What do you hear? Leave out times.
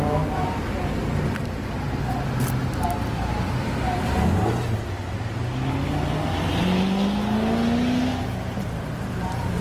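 Background chatter of people over a steady low engine rumble.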